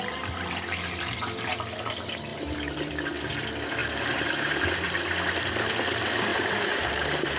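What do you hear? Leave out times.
Hot peanut oil at about 350 °F bubbling and sizzling as a whole turkey is lowered slowly into a deep-fryer pot.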